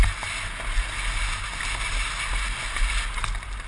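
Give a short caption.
Wind buffeting a helmet-mounted action camera on a downhill mountain bike at speed, over the rush of knobby tyres on dirt and gravel. The bike rattles, with sharp knocks over the bumps.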